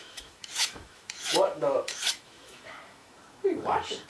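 Pruning-shear blade being rubbed with a sharpening stone in short, uneven rasping strokes. Two of them come out as squeaky scrapes, about one and a half seconds in and near the end.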